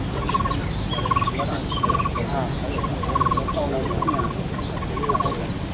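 Black-browed barbet calling: a short rolling trill repeated about seven times, roughly once every second or less. Other small birds give faint high chirps over a steady low rumble.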